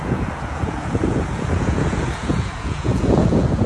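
Wind buffeting the microphone: an uneven low rumble that comes and goes in gusts, louder near the end.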